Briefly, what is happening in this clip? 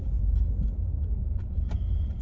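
Low, steady rumble of a car driving, heard from inside the cabin.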